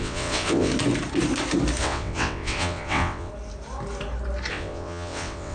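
A pug's claws and paws clicking, tapping and scratching on a tile floor and on a smartphone as it pounces on and paws at the phone. The clicks come thick and fast for about the first three seconds, then turn sparse and faint.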